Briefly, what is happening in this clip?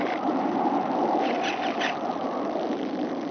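Steady rushing wind and airflow noise on the onboard microphone of a Cularis FPV glider in flight, with scattered short crackles.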